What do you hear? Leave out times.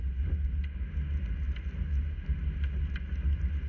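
A car driving on wet streets in the rain, heard from a GoPro on the hood: a steady low rumble of wind, tyres and engine, with scattered sharp ticks of raindrops hitting the camera.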